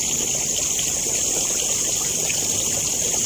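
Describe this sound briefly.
Water trickling steadily along a small ditch, an even high hiss with no breaks.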